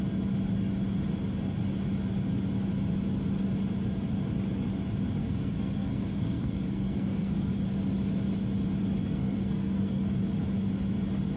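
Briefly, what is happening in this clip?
Cabin noise inside a Boeing 737-800 on approach: the steady drone of its CFM56-7B turbofan engines and the rush of airflow, with a constant low hum standing out.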